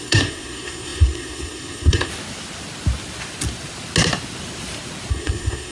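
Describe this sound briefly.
Clear acrylic stamping block tapped on an ink pad and pressed onto cardstock.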